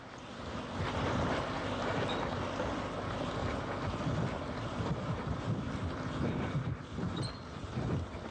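Wind and rubbing noise on a microphone worn by a man jogging. A rough, uneven rumble builds up about half a second in and stays loud.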